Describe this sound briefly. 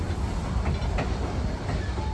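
Passenger coach of a moving excursion train, heard from aboard: a steady rumble of steel wheels on the track, with scattered clicks from the rail joints.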